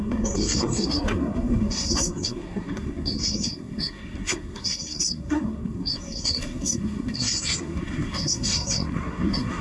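Nestling songbirds begging in the nest: faint, high-pitched cheeps repeating roughly twice a second throughout.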